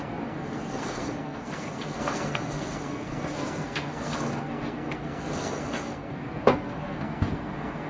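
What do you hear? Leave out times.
The chain-wrapped drive wheel and axle of a homemade wooden walk-behind tractor being turned by hand.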